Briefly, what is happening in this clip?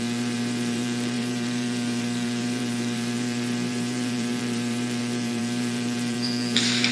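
Steady low electrical mains hum with a buzzy stack of overtones, unchanging throughout.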